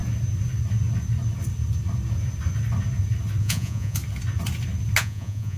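Bradford White gas water heater's burner running with a low steady rumble, with a few sharp ticks in the second half, the loudest about four and a half seconds in.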